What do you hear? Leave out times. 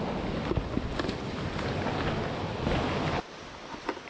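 Steady rush of a mountain stream and rain, with scattered knocks of footsteps over wet rocks.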